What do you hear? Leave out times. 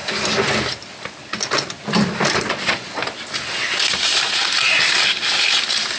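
Paper banknotes rustled and crinkled by hand.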